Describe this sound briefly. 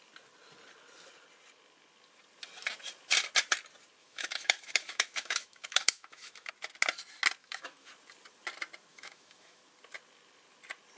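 Parts of a 1:24 scale Audi R8 model car clicking and clattering in the hands as it is put together, with a small screwdriver working screws into the chassis underside.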